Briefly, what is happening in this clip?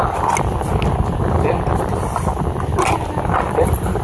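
Wind rumbling on a phone microphone, with faint indistinct voices.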